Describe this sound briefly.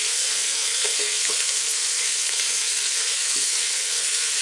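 Diced onions sizzling in hot melted clarified butter in a large stainless steel pot: a steady frying hiss that begins as the onions hit the fat, with a few light knocks along the way.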